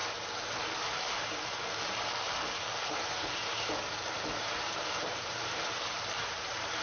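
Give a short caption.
Chicken and cauliflower sizzling in a frying pan while a spatula stirs them.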